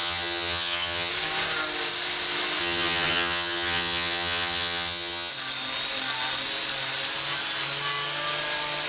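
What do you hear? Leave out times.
Electric angle grinder with a wire wheel starting up with a short rising whine and running steadily as it scours a rusty steel strip.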